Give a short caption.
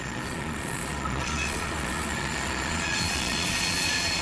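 Two G class diesel-electric locomotives hauling a container freight train approach and pass.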